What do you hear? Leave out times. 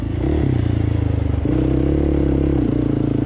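Sport ATV engine running under throttle, heard from on board, its pitch rising and falling as the rider gets on and off the gas.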